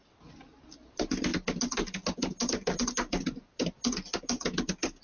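Typing on a computer keyboard: a quick run of keystrokes that starts about a second in, pauses briefly past the middle and stops shortly before the end.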